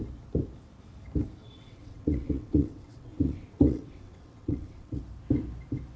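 Marker pen writing on a whiteboard: a quiet, irregular string of short strokes and taps, one for each letter as a word is written.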